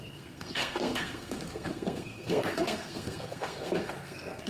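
Corrugated cardboard box flaps being folded open and handled by hand, with four sharp scrapes and taps.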